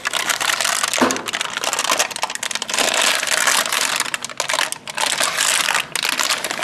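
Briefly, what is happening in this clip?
Parchment paper crinkling and rustling loudly, with clicks and scrapes, as a tray of melted milk-jug lids is drawn out of a toaster oven and handled in knit oven mitts.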